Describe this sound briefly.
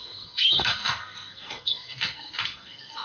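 Caged canaries giving scattered short chirps and calls.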